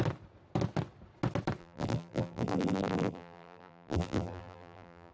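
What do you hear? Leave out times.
Daytime aerial fireworks.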